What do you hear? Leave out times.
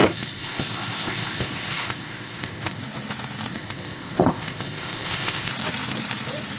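Diced onion, pepper and aubergine sizzling in hot oil in a frying pan.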